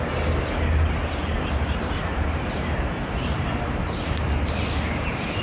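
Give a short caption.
A slate-colored dark-eyed junco pecking seed on a painted wooden post top, its beak giving light scattered clicks, with short high bird chirps now and then.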